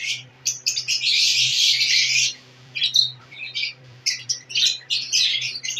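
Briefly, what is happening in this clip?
A flock of caged lovebirds chattering.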